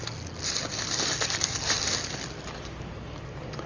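Small clear plastic zip bag crinkling as it is handled, with a few small clicks, lasting from about half a second to two and a half seconds in.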